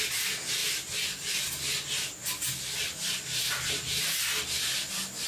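Handheld whiteboard eraser wiping marker off a whiteboard: faint swishing strokes, about two a second, the loudest one about four and a half seconds in.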